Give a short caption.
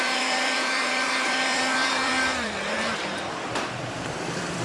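Electric heat gun running, a steady motor whine with a rush of blown air, heating vinyl headlamp film to shrink out wrinkles.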